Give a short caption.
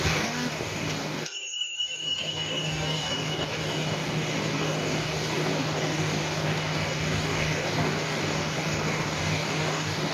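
Heavy rain falling steadily, a dense even hiss with a low steady hum underneath.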